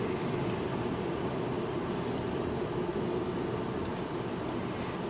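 Steady road noise inside a moving car's cabin, its tyres rolling on wet pavement.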